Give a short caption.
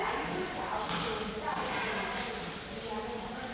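People's voices talking in the background.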